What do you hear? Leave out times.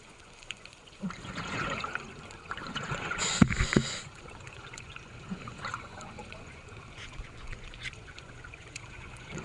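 Scuba diver breathing through a regulator underwater.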